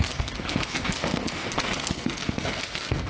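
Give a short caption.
Continuous barrage of fireworks in a finale: dense popping and crackling over repeated low booms of shells bursting.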